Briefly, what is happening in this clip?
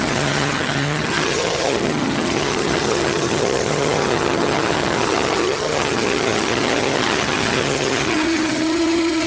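FPV quadcopter's four Racerstar BR2507S brushless motors spinning HQ 7x4x3 three-blade props, heard close on the onboard camera.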